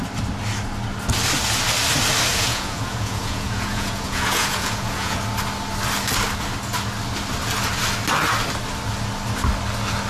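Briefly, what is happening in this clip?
Chef's knife slicing a peeled raw potato into thin slices on a wooden chopping board, the blade knocking on the board at irregular intervals.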